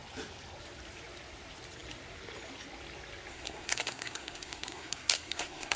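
A small paper sachet of powder being torn open and crinkled in the hands: a quick run of sharp crackles in the second half, over a faint steady stream-like background.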